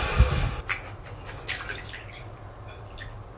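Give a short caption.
Close-miked eating sounds of cold raw-fish soup (mulhoe): small chewing clicks.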